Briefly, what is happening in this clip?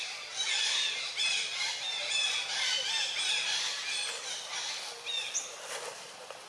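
Young long-tailed macaque squealing.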